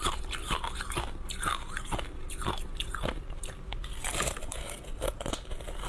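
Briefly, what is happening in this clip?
Crushed ice being bitten and chewed in a continuous run of crisp crunches, heard very close up on a clip-on microphone.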